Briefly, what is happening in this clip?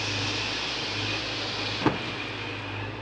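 Sliced mushrooms sizzling in melted butter in a wok over a gas burner, over a steady low hum.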